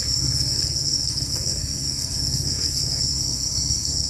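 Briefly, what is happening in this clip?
Steady high-pitched chorus of insects shrilling.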